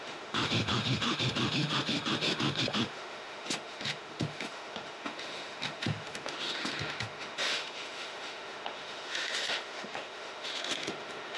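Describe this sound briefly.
A Leatherman multitool working green wooden sticks.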